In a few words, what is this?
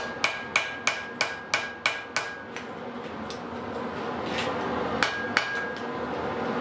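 hammer and anvil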